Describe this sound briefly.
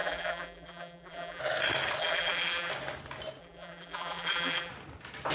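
Dried chickpeas pouring and rattling out of a glass baking dish into a bowl.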